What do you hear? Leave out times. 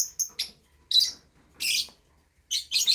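Fischer's lovebird chirping.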